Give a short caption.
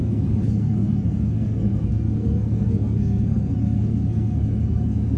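Cabin noise of a Boeing 777-300ER's GE90 engines at low power while the aircraft moves on the ground.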